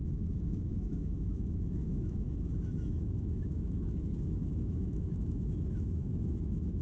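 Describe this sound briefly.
Steady low rumble inside the passenger cabin of a Boeing 737-800 airliner, with a few faint ticks over it.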